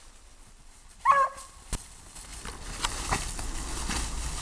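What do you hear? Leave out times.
Rustling and crunching through dry leaf litter and brush.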